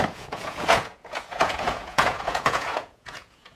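Cardboard box being opened and tipped out, blister-carded diecast toy cars sliding and clattering onto the table in a dense crackling rattle for about three seconds, followed by a few lighter taps as the packs are spread out.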